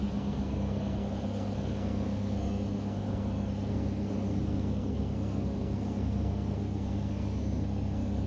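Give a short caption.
Tour boat's engine droning steadily at speed, with the churning wake rushing behind the stern.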